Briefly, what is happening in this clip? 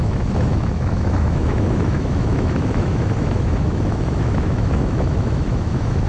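Steady wind noise on the microphone over the running and road noise of a car driving.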